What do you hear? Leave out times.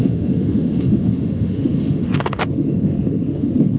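Jet airliner at takeoff thrust, heard from inside the passenger cabin: a loud, steady low rumble of engines and runway roll through the takeoff run and lift-off into the climb.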